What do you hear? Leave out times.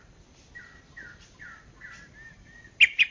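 White-rumped shama singing.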